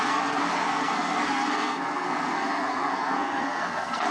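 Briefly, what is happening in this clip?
JCB JS205 tracked excavator's diesel engine running steadily under load as the bucket digs and lifts soil.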